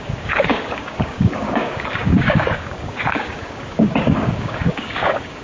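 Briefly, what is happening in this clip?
Wooden paddle working a wooden canoe through river water: repeated irregular splashes and knocks, with water sloshing along the hull.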